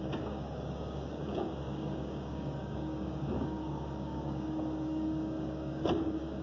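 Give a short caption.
Kobelco SK135SR compact-radius excavator running steadily on its diesel engine while it works the boom and bucket.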